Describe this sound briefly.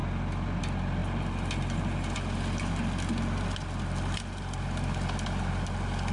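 Compact tractor's engine running steadily as its front loader pushes a brush pile, with dry branches snapping and cracking throughout.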